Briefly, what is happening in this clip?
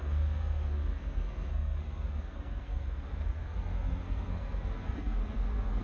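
Jeep Wrangler driving along a dirt trail: the engine and the tyres on loose dirt under heavy, gusty wind rumble on an outside-mounted camera microphone.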